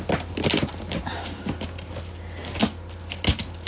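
A cardboard parcel being worked open by hand: fingers and a small blade pick and scrape at the stiff flaps, a scatter of sharp, irregular clicks and scratches. The box is stuck shut and won't open easily.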